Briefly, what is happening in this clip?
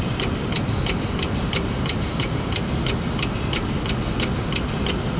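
Brass mechanical clock movement ticking.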